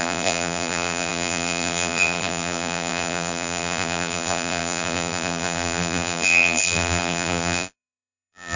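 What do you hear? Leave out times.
Sweet and sour sauce of tomato passata and pineapple juice bubbling in a metal pan, with a steady patter of small bubble pops and a few light clinks.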